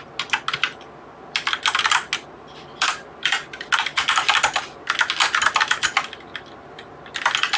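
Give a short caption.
Typing on a computer keyboard.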